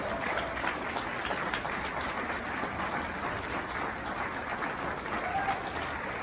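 Audience applauding steadily, with a few voices in the crowd.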